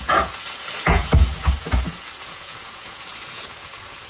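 Chef's knife chopping cilantro on a wooden cutting board: about six sharp knocks in the first two seconds, then only a faint steady hiss.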